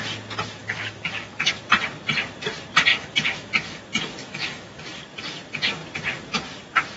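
Cat scratching: faint, irregular scratches, about three or four a second.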